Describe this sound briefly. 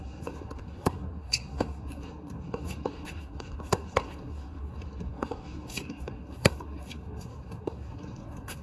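Tennis ball being hit back and forth with rackets during a baseline rally on a hard court: a string of sharp pops from the strokes and bounces, some loud and close, others fainter, over a steady low rumble.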